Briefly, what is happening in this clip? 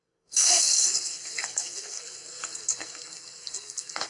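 Masala-coated fish pieces deep-frying in hot oil in an aluminium kadai.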